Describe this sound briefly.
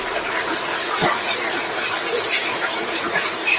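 Braising sauce simmering in pans on an induction cooktop: a steady soft hiss of bubbling and sizzling, with a couple of faint clicks.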